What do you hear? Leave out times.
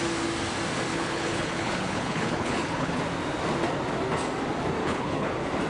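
NYC Subway R68-series B train standing at a platform with its equipment humming steadily.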